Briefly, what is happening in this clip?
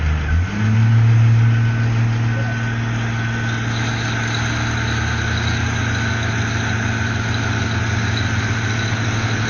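Heavy diesel engines of a Cat tracked excavator and a large mining dump truck running with a steady low drone.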